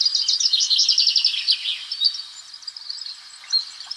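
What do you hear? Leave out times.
Small songbirds singing in the surrounding forest.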